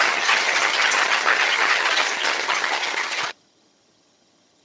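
Audience applauding for about four seconds, then cut off suddenly, leaving near silence.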